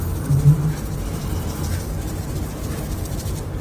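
Tapioca starch sifted through a small plastic mesh sieve onto a non-stick frying pan: a faint rustling patter of falling grains with light ticks as the sieve is tapped.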